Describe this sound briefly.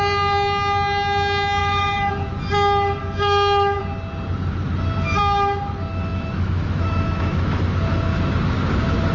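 Philippine National Railways diesel-hauled train sounding its multi-note horn in several long and short blasts as it approaches.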